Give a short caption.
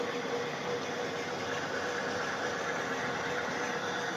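Milling machine running under slow power feed.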